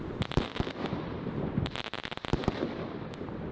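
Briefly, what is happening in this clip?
A Funke Chrys Rain Variations 20-shot, 30 mm firework battery firing: a rapid run of launches and bursts of gold-rain bouquets with crackling tips, with dense crackle between the shots.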